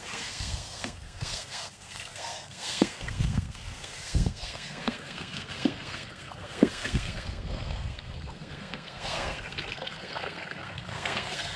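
Wind buffeting an action camera's microphone as an uneven low rumble, with a scatter of small knocks and rustles from hands and gear being handled.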